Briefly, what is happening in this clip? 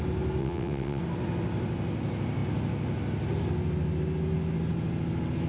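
KiHa 40 series diesel railcar heard from inside the cabin as it pulls away from a station.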